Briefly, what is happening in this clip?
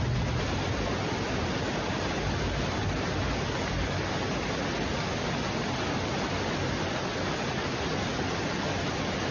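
Heavy rain falling steadily, a dense even hiss.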